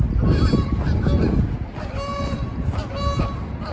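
Canada geese honking: about five short calls of steady pitch, repeated every second or so.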